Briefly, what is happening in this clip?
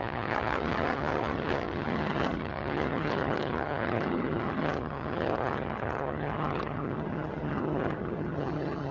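Lockheed Martin F-35A Lightning II's single F135 turbofan running at high power in a display manoeuvre, a loud steady jet roar.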